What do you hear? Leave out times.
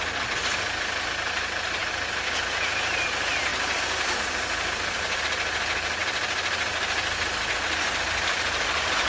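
Road vehicles idling in the queue at a level crossing while the crossing's classic warning bell rings on steadily.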